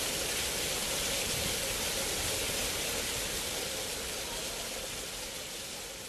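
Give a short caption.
Water-curtain fountain.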